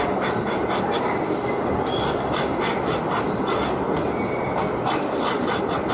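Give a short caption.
Pointed gourds being scraped and cut against the blade of a boti, a curved floor-mounted kitchen knife.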